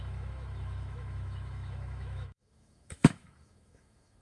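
A steady low rumble that stops suddenly just under two and a half seconds in, then a faint click and a single loud, sharp hit as an arrow from an Assyrian-style fibreglass bow strikes a target of tightly woven carpet layers sandwiched between high-density foam.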